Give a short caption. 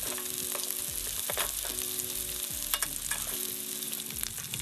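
Sliced meat sizzling as it fries in a ridged grill pan on a portable gas stove, with scattered light clicks of metal chopsticks against the pan as the pieces are turned and lifted out.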